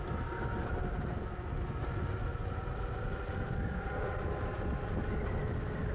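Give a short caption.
Electric bike's motor whining steadily at cruising speed, over wind rushing across the microphone.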